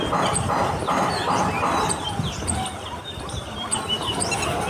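Small birds chirping in the background, with a run of about five short rustling bursts in the first two seconds.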